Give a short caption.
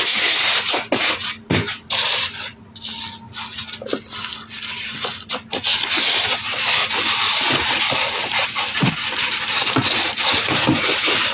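Clear plastic wrapping and paper manuals crinkling and rustling in bursts as they are handled and pulled out through a styrofoam packing insert, with scraping against the foam.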